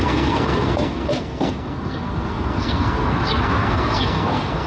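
Diesel-hauled passenger train passing underneath, its wheels clicking over rail joints in the first second and a half, then a steady rumble as it moves away. A few short high chirps sound over the rumble.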